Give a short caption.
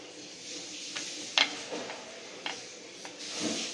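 Roti being rolled out on a wooden rolling board.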